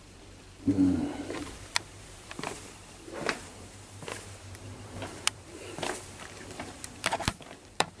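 Footsteps on a hard hospital corridor floor at a steady walking pace, about one step a second, with a few sharp clicks among them. A brief low-pitched sound, louder than the steps, comes about half a second in.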